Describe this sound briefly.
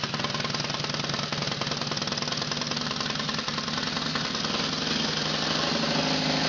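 1925 Harley-Davidson JD's V-twin engine running fast and rough, with a rapid firing beat, on its first run in decades.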